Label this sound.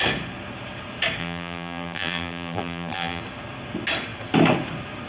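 hammer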